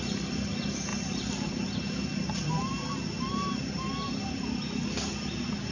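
Short chirping animal calls: one near the start, then three in quick succession about halfway through, over a steady low rumble.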